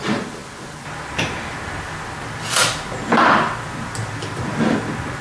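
Scattered light clicks and taps from handling things at a computer desk, with two louder sharp knocks about two and a half and three seconds in.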